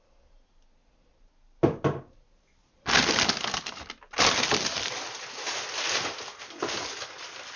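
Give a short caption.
Kitchen cupboards being emptied by hand: scattered knocks and thunks of items picked up and set down.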